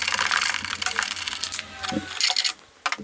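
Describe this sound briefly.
A nut driver working loose the bolts of an ignition coil and resistor box in a car's engine bay, with metal scraping, rattling and clicking as the parts and wiring are handled. There are two brief pauses.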